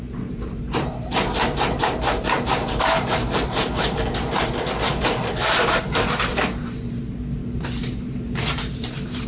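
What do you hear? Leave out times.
HP Photosmart 7960 inkjet printer feeding and printing an envelope.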